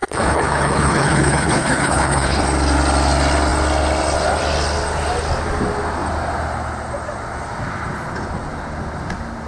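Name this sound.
traffic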